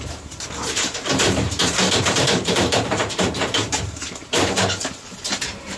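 Young polecat kits dooking: a fast, clucking chatter, one long run about one and a half seconds in and a shorter burst about four and a half seconds in.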